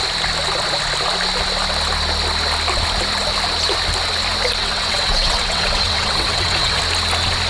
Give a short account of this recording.
Birdsong, Stream, Cicadas cry, Early morning